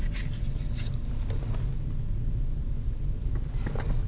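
Handling noise: soft rustles and light clicks as a small folding mirror is handled close to the phone's microphone. A steady low rumble runs underneath.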